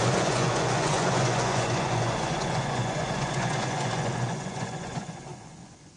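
Lima model Class 20 locomotive's electric motor whirring and its wheels running on the track. The sound fades over the last couple of seconds as the locomotive slows to a stop.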